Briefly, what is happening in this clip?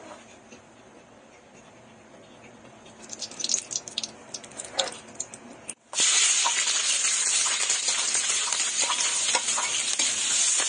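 Sliced onions and green chillies frying in a pan, sizzling steadily while a spatula stirs, scrapes and taps against the metal.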